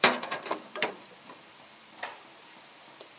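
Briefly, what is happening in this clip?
Dishes and cutlery knocking and clinking in a soapy washing-up sink.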